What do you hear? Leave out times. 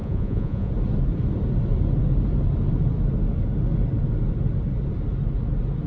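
Steady low rumble of tyre and road noise heard inside the cabin of a moving Hyundai Kona Electric.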